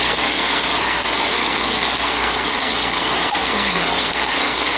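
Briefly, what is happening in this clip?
Ground beef and its fat sizzling steadily on a George Foreman grill plate.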